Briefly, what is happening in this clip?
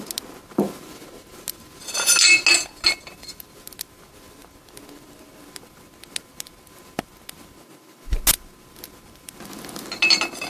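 Glass vessels and herbs handled by hand.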